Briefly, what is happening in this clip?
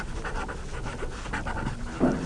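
Felt-tip marker writing on a pad of paper: a faint, irregular string of short scratching strokes as the letters are formed.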